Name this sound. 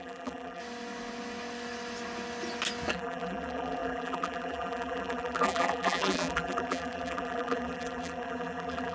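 workshop tools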